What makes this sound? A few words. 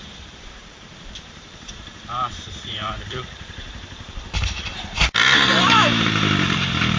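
motorcycle engine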